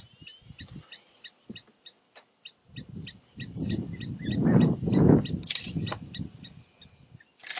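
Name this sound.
wind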